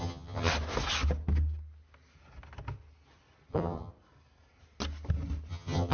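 Large cardboard box and its packaging being handled while a subwoofer is unpacked: rubbing and rustling of cardboard with dull bumps, a sharp knock a little after halfway, then more rustling.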